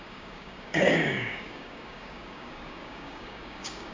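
A woman clears her throat once about a second in: a short, harsh vocal burst that drops in pitch. A brief click follows just before the end.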